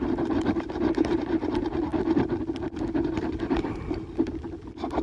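End of a ceramic sharpening rod scraping along a knife's chipped tip, used like a file to grind the small chips out: a faint gritty scratching that turns brighter near the end.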